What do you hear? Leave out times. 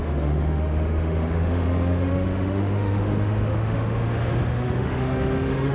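Single-seater race car's engine heard from onboard, under load at speed.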